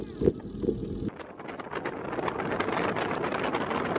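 A passenger ferry's low engine rumble, with churning wake water and a few voices. About a second in, it cuts abruptly to wind buffeting the microphone over choppy water.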